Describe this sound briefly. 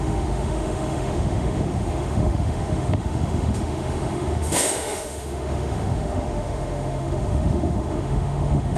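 Heavy diesel truck engine running close by.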